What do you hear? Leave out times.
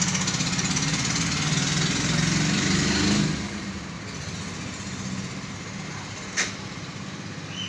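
A running engine's low rumble with hiss.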